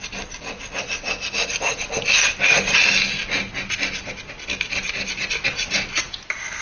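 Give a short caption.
Metal scraper blade scraping crumbly plaster and old distemper off the foot of a wall in quick, repeated rasping strokes.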